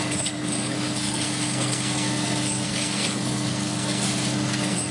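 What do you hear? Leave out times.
8-head ampoule filling machine running: a steady hum with continuous mechanical rattling from its moving parts.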